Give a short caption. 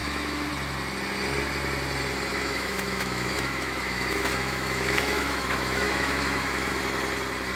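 Prinoth Bison snow groomer's diesel engine running and changing with load as it manoeuvres.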